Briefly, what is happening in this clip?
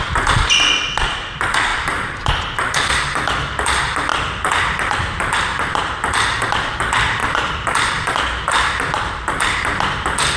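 Table tennis topspin rally.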